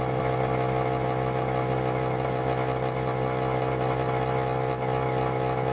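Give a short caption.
Ohashi GS400D wood chipper's engine running steadily.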